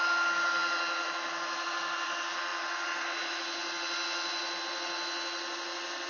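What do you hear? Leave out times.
Electric RC scale helicopter (Lockheed XH-51 model, 700 size, 1.6 m rotor) running its motor and main rotor: a steady whine with rotor hiss, loudest as it hovers close.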